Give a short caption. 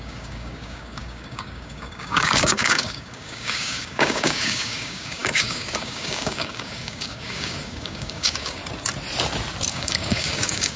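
Crackling rustles and small clicks from a box of chocolates being handled: its plastic tray and packaging.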